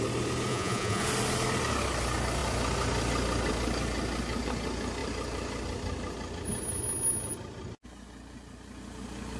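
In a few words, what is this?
SUV engine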